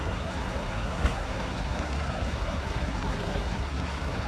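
A steady low rumble with faint, distant voices, and a single short click about a second in.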